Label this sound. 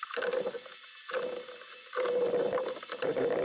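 wire handling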